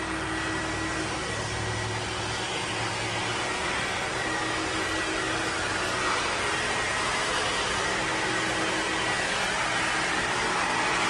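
Steady mechanical hiss and hum with a faint high whine, growing a little louder near the end.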